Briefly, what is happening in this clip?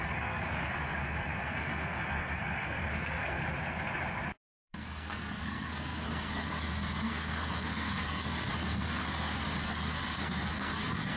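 Kubota DC-108X crawler combine harvester running steadily under load as it cuts and threshes dry corn stalks, with a diesel drone and the rushing of the threshing machinery.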